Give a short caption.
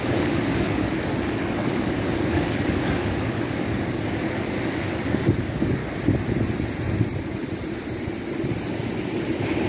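Rough sea surf breaking on shoreline rocks, a steady rushing wash, with wind rumbling on the microphone.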